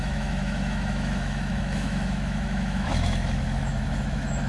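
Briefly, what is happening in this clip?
Mini bulldozer's diesel engine running steadily under work.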